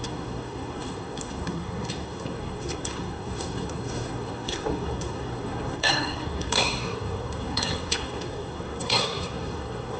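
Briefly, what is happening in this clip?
Metal spoon clinking and scraping on ceramic plates and bowls while eating.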